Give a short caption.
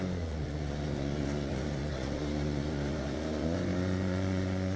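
Arctic Cat side-by-side's engine running under way, its pitch repeatedly dropping as the throttle is let off and climbing again as it is opened, several times over.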